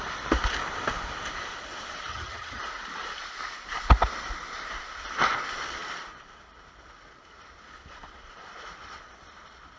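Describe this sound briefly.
Fanatic Bee windsurf board sailing fast through chop: steady rushing water and wind buffeting the action camera, broken by a few sharp slaps of the hull on chop.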